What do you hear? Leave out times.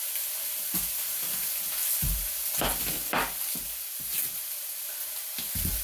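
Vegetables frying in a pan with a steady sizzling hiss, under scattered sharp taps of a knife chopping an onion on a cutting board.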